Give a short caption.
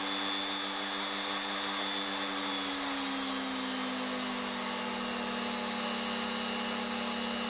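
Virutex FR156N trimmer's motor running on its repaired triac speed-control board, a steady whine.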